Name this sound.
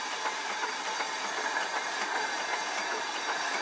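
crane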